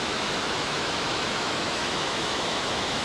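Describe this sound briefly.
Steady rush of water pouring over a concrete dam spillway into the pool below.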